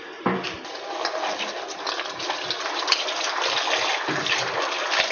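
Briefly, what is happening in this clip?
Tap water running into a steel bowl of soaked chickpeas at a stainless-steel kitchen sink, as the chickpeas are stirred and rubbed by hand to rinse them.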